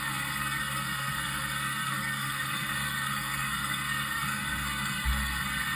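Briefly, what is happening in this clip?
Fadal VMC5020A CNC vertical machining centre running with no cutting: a steady mechanical hum and whine of its motors and drives, with a few dull low knocks spread through it.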